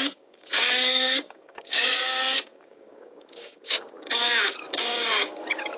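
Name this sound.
power drill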